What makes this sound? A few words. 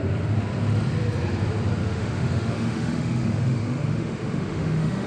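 vehicle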